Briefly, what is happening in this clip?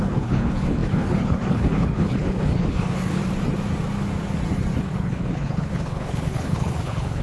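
Motorcycle engine running while riding along a street, a steady low hum mixed with wind and road noise.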